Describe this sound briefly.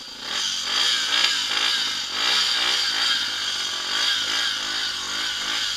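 Off-road motorcycle engine carrying its rider along a rough track.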